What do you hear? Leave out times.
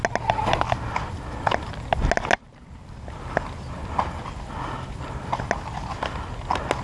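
Nerf blasters firing.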